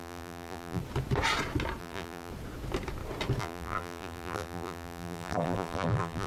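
A CD and album packaging being handled: scattered light clicks, taps and rubbing. The handling noise is louder about one and a half seconds in and again around five and a half to six and a half seconds in.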